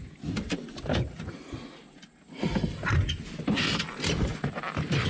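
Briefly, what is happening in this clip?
Irregular clicks, taps and rattles of a screwdriver and plastic steering-column trim being handled on a Freightliner truck, as screws and the column's trim pieces are worked loose.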